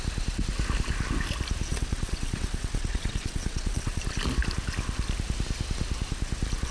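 Sea kayak paddled through calm water with small floating ice: soft paddle-blade dips and drips about every three seconds, over a fast, even low flutter.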